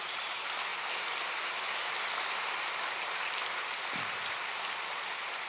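Audience applause, a steady clapping that swells just after the start and holds evenly throughout.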